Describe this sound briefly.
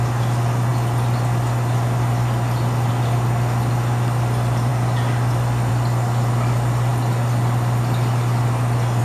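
Aquarium filter running: a steady low hum.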